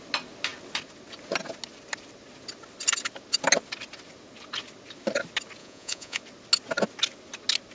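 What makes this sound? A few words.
hand tools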